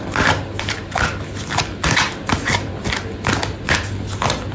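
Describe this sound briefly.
A deck of oracle cards being shuffled by hand.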